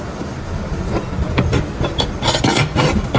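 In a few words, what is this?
metal parts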